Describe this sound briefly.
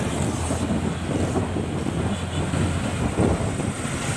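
Wind buffeting the microphone of a moving motorcycle, over a steady engine drone and road noise from the traffic around it.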